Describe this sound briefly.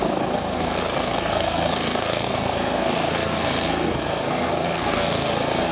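Bell 407GX helicopter's single turbine engine and four-blade main rotor running steadily on the ground. It lifts off into a low hover late on.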